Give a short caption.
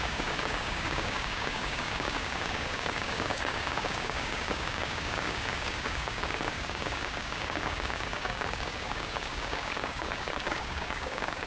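Steady rain, a dense patter of drops hitting wet surfaces.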